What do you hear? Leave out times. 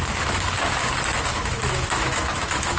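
Steady rain with a dense patter of individual drops.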